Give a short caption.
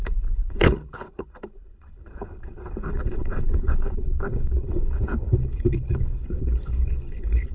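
Underwater noise picked up by a submerged camera: a low, muffled rushing and rumbling of water around a spearfishing diver, with scattered clicks.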